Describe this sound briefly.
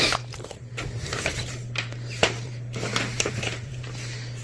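Paper instruction manual being handled and its pages turned.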